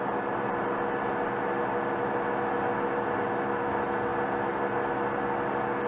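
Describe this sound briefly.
Steady electrical hum with several fixed tones over a faint hiss, unchanging throughout.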